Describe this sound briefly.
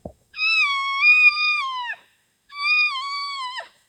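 Elk mewing and chirping.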